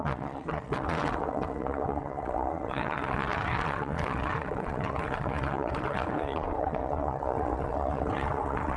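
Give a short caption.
Wind rushing over the microphone from a moving motorbike, with the motorbike's engine running steadily underneath.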